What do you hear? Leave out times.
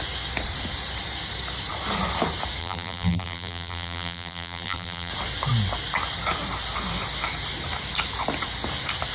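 Crickets chirping steadily in the background, an even, pulsing high chirp. Over it come scattered small clicks and smacks of a man eating curry and rice with his fingers.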